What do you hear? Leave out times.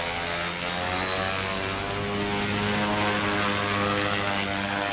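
Propeller engine running on a homemade ultralight airplane fuselage as it taxis, a steady drone with a high whine that wavers slightly.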